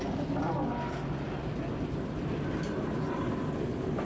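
Locomotive and tender rolling slowly along the track, with a steady low rumble.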